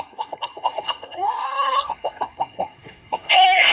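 A man vocally imitating a hen clucking: a quick run of short clucks, a longer drawn-out rising call about one and a half seconds in, and a louder, higher squawk near the end.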